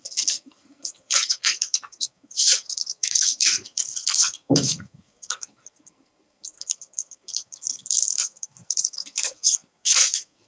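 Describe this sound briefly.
Small scissors snipping through a sheet of paper in many short, irregular cuts, with the paper crackling as it is turned.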